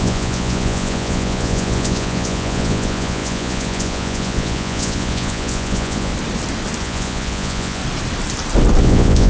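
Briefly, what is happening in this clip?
Steady rain falling under rolling thunder.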